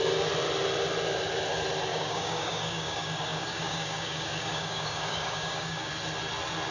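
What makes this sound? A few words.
drone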